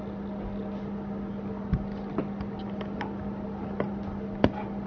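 Small plastic toy pieces being handled, giving several light clicks and taps at irregular moments, the sharpest about three-quarters of the way through, over a steady low hum.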